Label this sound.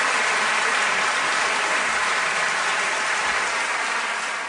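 applause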